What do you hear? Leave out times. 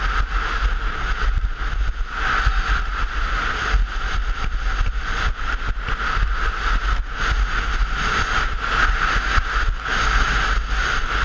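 Wind buffeting the microphone and skis sliding and scraping over packed snow on a fast downhill run, with scattered knocks from bumps.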